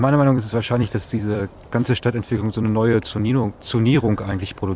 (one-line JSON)
{"title": "Zonierung des Raums, 31.10.2009", "description": "Die drei - traditionellen - Zonen des Raums werden angesichts einer Brache beschrieben, die von einem Trockenrasen in eine Motorenfabrik verwandelt wird.", "latitude": "53.52", "longitude": "9.98", "altitude": "1", "timezone": "Europe/Berlin"}